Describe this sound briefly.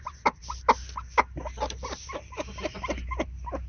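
Chickens clucking in short, repeated calls.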